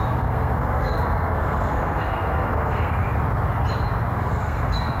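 Scattered short, faint bird chirps over a steady low background rumble.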